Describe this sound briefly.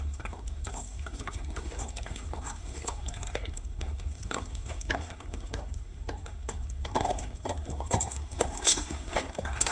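A dog gnawing and chewing a raw cross-cut bone: irregular crunches and clicks of teeth on bone.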